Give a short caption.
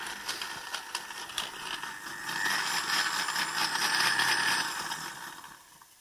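Magimix countertop blender mixing ice cream and milk into a milkshake, started on its lowest speed.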